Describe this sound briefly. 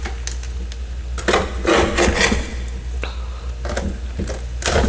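Metal spatula scraping and crunching through packed freezer frost in irregular strokes, some in quick clusters, over a low steady hum.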